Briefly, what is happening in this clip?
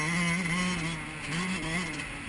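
2008 Yamaha YZ125's 125 cc two-stroke single-cylinder engine under way on a dirt trail, its pitch rising and falling over and over as the throttle is opened and closed.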